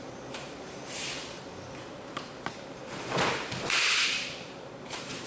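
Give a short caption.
Karate uniform snapping and swishing with the fast strikes and turns of a solo kata: a few sharp cracks and several short swishes.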